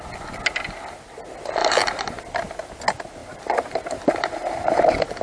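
Scattered scuffs, scrapes and clicks of footsteps and of fishing gear being handled on concrete as a small caught fish is picked up, with the busiest moments about one and a half seconds in and about four and a half seconds in.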